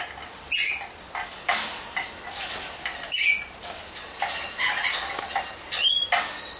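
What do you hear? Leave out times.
Galahs (rose-breasted cockatoos) giving a dozen or so short, squeaky calls while one mounts the other to mate, several calls rising sharply in pitch, with light scratching and clicking between them.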